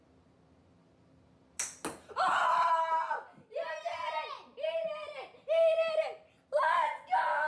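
Two sharp knocks about a quarter second apart, then a child yelling in a string of loud, high-pitched bursts.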